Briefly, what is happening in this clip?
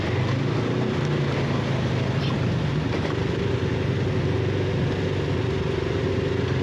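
Side-by-side UTV engine running steadily under light throttle while driving, heard from on board.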